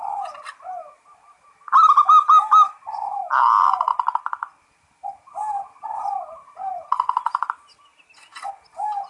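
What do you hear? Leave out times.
Zebra dove (perkutut) cooing: repeated rolling coo phrases.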